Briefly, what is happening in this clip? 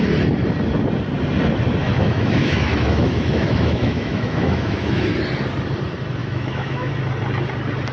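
Motorcycle engine running steadily while riding, over a constant rush of wind and road noise.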